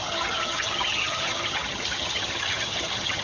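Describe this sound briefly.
Water running steadily from an open PVC pipe and splashing as cloth diapers are hand-washed and wrung under it.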